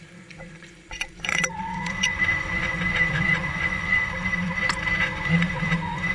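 Water rushing past a GoPro's underwater housing as it is reeled up on the fishing line. It starts with a quick clatter of knocks about a second in, then settles into a steady rush with a constant high whine over it.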